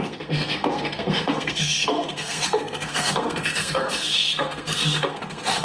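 Solo human beatboxing amplified through a cupped handheld microphone: a steady beat of deep bass kicks with snare and hissing hi-hat sounds made by mouth.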